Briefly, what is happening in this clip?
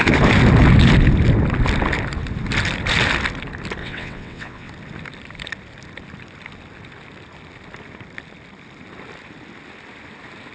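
Churning water heard muffled through a GoPro's waterproof housing.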